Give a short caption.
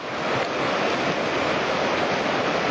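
Steady loud rushing of wind on the microphone and water around a kayak on open water, broken by a few brief dropouts.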